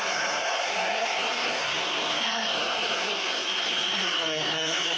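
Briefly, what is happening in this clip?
Several radio-controlled racing powerboats running flat out, their high-pitched engine notes overlapping.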